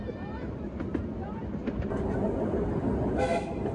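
Miniature steam locomotive's whistle giving one short, loud blast about three and a half seconds in, over the steady running noise of the train on the track.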